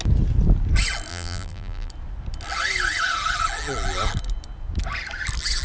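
Spinning reel whining as its handle is cranked to retrieve a lure. The whine rises and falls in pitch with each turn, mostly in the middle of the stretch. There is rumble from wind on the microphone at the start and near the end.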